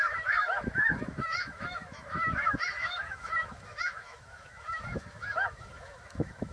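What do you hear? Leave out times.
Snow geese calling.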